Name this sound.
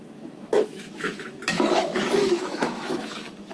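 pouring water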